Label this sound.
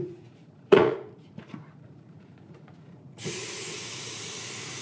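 water tap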